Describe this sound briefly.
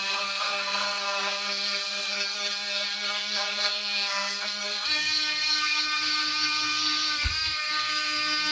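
Handheld triangular-pad detail sander sanding a plastic power-tool housing. After a few handling clicks, a stretch of steady buzzing cuts off abruptly.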